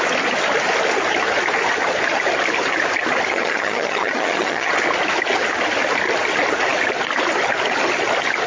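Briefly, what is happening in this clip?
River current babbling and trickling around rocks at the water's edge, a steady rush of moving water with no change.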